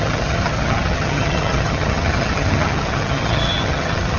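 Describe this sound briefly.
Toyota Fortuner's engine running steadily as the SUV is moved slowly forward and back, with no clunk from the front suspension: the knock on braking and steering has gone now that the control arm bushes have been replaced.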